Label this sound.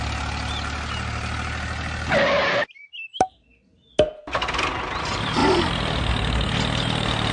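toy tractor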